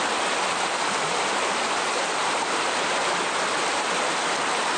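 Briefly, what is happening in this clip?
Fast creek water rushing over rocks through riffled pocket water, a steady rush.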